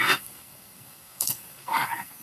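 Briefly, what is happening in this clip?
Scattered clicks and key taps on a computer, a few single clicks spread out.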